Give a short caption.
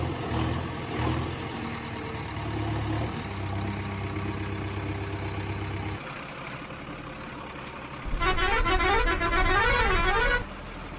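Steady low rumble of a heavy truck engine running, shifting in level a few times.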